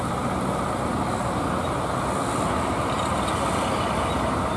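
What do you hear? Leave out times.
Engines of wooden fishing boats running steadily as they motor in through the surf, a low even drone over the wash of waves.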